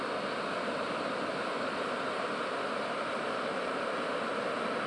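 Steady rushing of river water flowing out below a hydroelectric dam's spillway, an even hiss-like noise with no breaks.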